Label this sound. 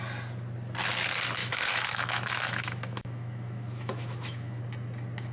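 tap water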